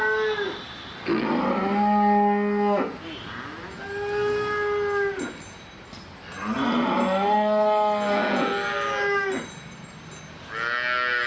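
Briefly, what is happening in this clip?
Holstein Friesian crossbred cows mooing: about five long, loud moos, one after another with short pauses between them.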